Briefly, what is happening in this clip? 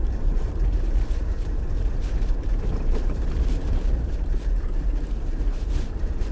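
Steady low rumble of a moving road vehicle, its engine and tyre noise running on without a break.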